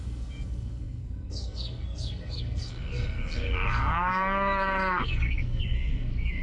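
A cow moos once, loudly, for just over a second, the loudest sound here. Before it, a hiss of rain fades away and a bird chirps in quick repeated notes.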